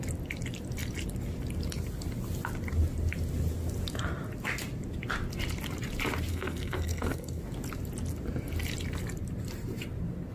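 Wooden chopsticks stirring and lifting glass noodles and chicken in a thick, creamy rosé jjimdak sauce in a plastic takeout tray: scattered wet squishes and light clicks against the tray, busiest in the middle and thinning out near the end.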